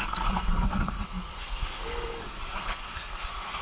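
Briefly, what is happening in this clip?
Kayak paddling: water splashing and gurgling in uneven bursts.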